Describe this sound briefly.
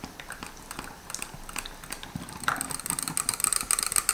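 A small wire whisk stirring melted gelatin and a scoop of cheesecake cream together in a glass mug, its tines clicking against the glass.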